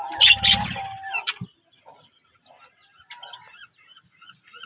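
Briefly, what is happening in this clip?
Budgerigars chirping and whistling in short, scattered bursts.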